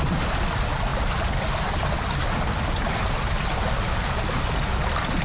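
Steady rush of water in a shallow pool, with light sloshing as a clothed person lying in it moves about.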